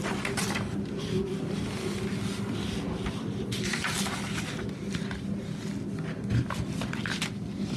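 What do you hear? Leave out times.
Sheets of paper being slid and rearranged on a desk: scattered soft rustles and a few light taps over a steady low hum.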